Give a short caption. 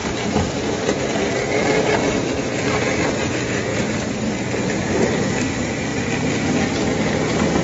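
H0e-scale model of the HF-110 narrow-gauge steam locomotive running along the track: a faint, steady whir and rattle from its small electric motor and wheels, with a few light clicks.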